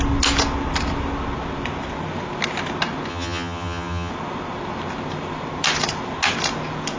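Computer keyboard keystrokes: sharp single clicks and quick runs of two or three, the loudest pair near the end.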